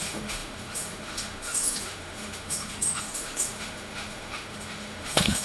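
A dog whining and whimpering, with scattered short clicks of eating and handling food, and one louder short sound about five seconds in.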